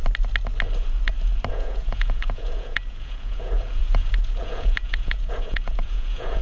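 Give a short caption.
Downhill mountain bike ridden fast down a rough dirt singletrack: a steady wind rumble on the microphone, with frequent sharp clicks and rattles from the bike over the ground.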